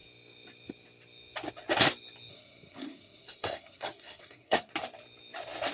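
Scattered clicks, knocks and a stretch of rustling packaging as items are handled and rummaged through in an opened parcel, with a faint steady high whine underneath.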